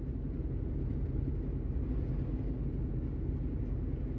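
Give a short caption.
Heavy truck's diesel engine and road noise heard from inside the cab while driving at steady speed: a continuous low drone.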